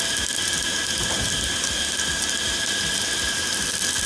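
Sweet potato cubes sizzling in hot oil in an anodized aluminium fry pan on a propane camp stove: a steady, dense crackle.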